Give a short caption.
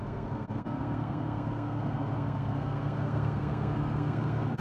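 Nissan 300ZX (Z31) turbocharged V6 engine idling steadily and smoothly after being revived from long storage.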